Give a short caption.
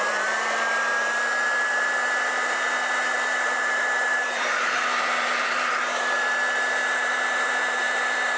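Electric heat gun (a paint stripper) running.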